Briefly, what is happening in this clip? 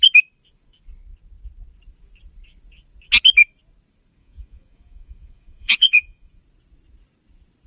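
Sooty-headed bulbul (kutilang) calling.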